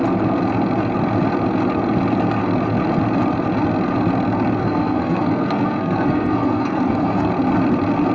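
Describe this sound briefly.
A steady, loud engine-like hum that holds one pitch, with a constant noisy rush underneath.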